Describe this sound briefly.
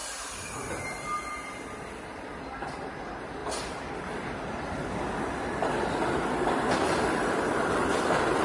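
R62A subway train pulling out of the station.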